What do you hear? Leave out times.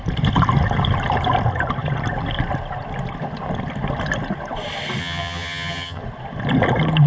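Scuba diver breathing underwater through a regulator.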